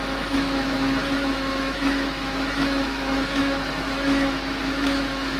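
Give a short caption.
CNC oscillating-knife gasket cutter cutting a gasket sheet. Over a steady rushing noise.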